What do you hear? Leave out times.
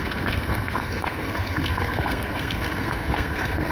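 Hot frying oil crackling and sizzling in the pan: a steady hiss dotted with irregular small pops and crackles.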